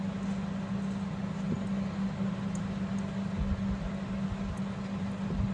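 A steady low hum throughout, with faint light clicks of metal knitting needles working fabric strips and a couple of soft low bumps near the end.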